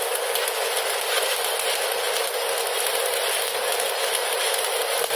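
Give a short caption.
Stick (shielded metal arc) welding arc burning steadily, a thin, even crackling sizzle with no pauses.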